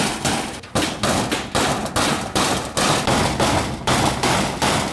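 Hammer nailing a corrugated galvanized iron (tin) wall sheet: a steady run of sharp blows, two to three a second, each with a short ring, with a brief pause about half a second in and a stop just before the end.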